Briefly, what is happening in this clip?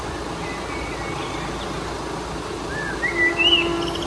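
Birds chirping a few times in short rising and falling calls over a faint, steady low rumble.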